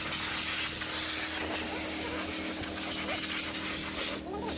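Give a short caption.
Compressed-air suction-feed spray gun hissing steadily as it sprays onto an engine and chassis.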